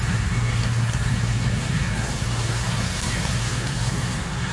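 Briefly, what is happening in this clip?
A steady low motor hum with scattered sharp clicks.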